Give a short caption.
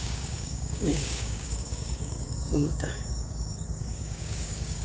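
Steady high-pitched insect drone in the orchard.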